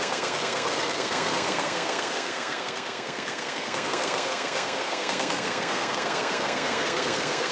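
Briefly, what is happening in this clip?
Many machine guns firing at once from a range's firing line.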